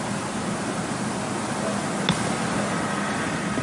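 A golf club striking a golf ball on a short chip from just off the green: one sharp, crisp click about two seconds in, over a steady outdoor hiss.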